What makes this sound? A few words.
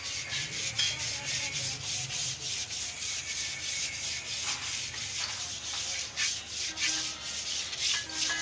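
sanding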